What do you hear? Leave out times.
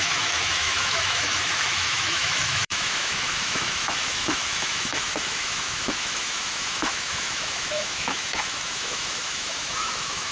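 Batter-coated cashews deep-frying in hot oil.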